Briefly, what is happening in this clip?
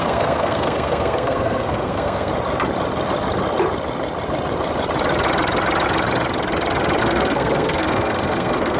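Bolinder-Munktell BM36 tractor's diesel engine running as it drives, on a test run after injection pump and injector adjustments with new injector nozzles.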